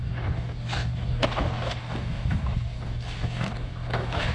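Water lapping and splashing against a bass boat's hull in short irregular slaps, over a steady low hum.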